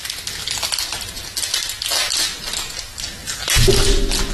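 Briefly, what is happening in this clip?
Foil wrapper of an Upper Deck hockey card pack being torn open and crinkled by hand.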